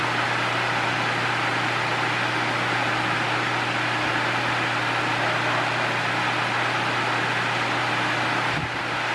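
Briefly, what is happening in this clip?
Mondial 40 cm 140 W pedestal fan running at top speed: a steady rush of air over a low motor hum.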